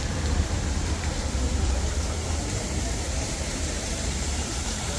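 Outdoor street-festival crowd ambience: a wash of crowd noise over a steady low rumble.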